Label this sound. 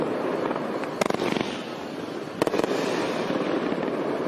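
fireworks cake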